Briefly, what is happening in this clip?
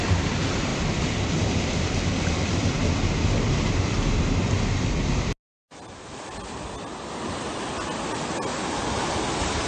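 Flash-flood water rushing through a street in a steady, noisy rush.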